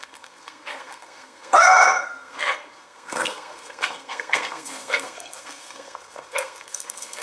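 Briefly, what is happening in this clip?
Small dog barking.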